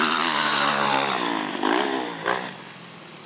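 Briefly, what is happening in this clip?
Motocross dirt bike engines revving, the pitch climbing and falling again and again as the bikes ride the track and take the jumps.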